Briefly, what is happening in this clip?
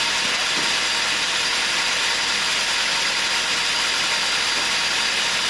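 Large band sawmill running as its band blade cuts lengthwise through a big log: steady machine noise with a faint steady whine.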